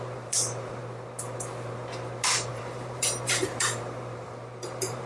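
Kitchen utensils and dishes clinking and knocking as they are handled: about nine sharp, irregular clinks, the loudest near the middle, over a steady low hum.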